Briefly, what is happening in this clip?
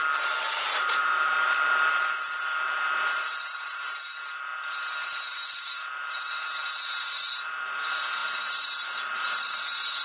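Hand chisel scraping a spinning wooden vase blank on a lathe.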